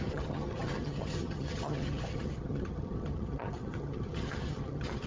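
Large folded paper poster being opened out and held up: paper rustling for the first couple of seconds, then scattered crisp crinkles and taps, the sharpest about three and a half seconds in.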